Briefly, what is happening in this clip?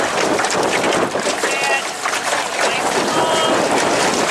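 Water splashing and churning under many dragon boat paddles as a crew strokes together, in an uneven run of splashes, with wind on the microphone and a few brief shouted voices.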